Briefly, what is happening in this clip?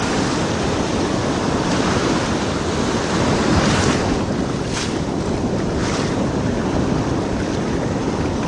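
Ocean surf breaking on a beach, a continuous wash that swells and eases with a few louder surges, with wind buffeting the microphone.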